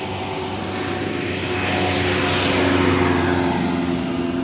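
Motor vehicle engine running on a road with tyre and road noise, swelling to its loudest about three seconds in and then easing off.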